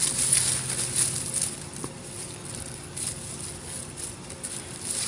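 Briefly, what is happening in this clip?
Bare hands digging through dry, loose garden soil and pulling up dead potato vines to unearth potatoes, rustling and scraping in several bouts.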